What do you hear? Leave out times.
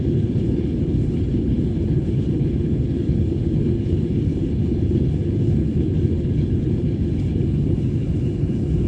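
Cabin noise of an airliner in flight, heard from a window seat: a steady low drone of engines and rushing air, with a faint high whine above it.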